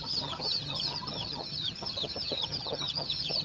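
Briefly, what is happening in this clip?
A flock of chickens: a dense, unbroken chorus of high, quick peeps from many chicks, with hens clucking lower underneath.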